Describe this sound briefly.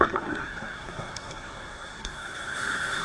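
Scuba diving heard underwater.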